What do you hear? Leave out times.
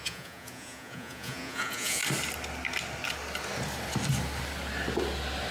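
Scattered small clicks and taps of metal tweezers and a pick working against the plastic housing and a wire connector of a portable Bluetooth speaker.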